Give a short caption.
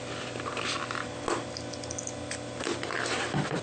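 Water squirted from a plastic squeeze bottle into a hollow plastic toy spider's body and poured out into a small plastic measuring cup, with clicks and taps of the plastic being handled. About half a dozen sharp clicks.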